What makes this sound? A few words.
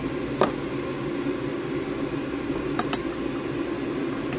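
glass cup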